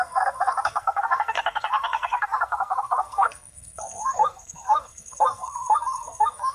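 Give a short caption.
White-breasted waterhen calling.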